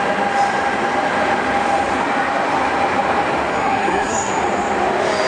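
MTR Tung Chung line A-Train electric multiple unit pulling out of the platform and running past close by: a steady loud running noise with a high whine that dips and comes back up near the end, and brief high squeals in the last second or so.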